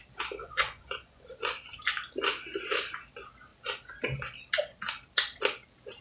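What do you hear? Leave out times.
Chewing raw salad (lettuce, cucumber, broccoli), with many small sharp crunches and stretches of crackling.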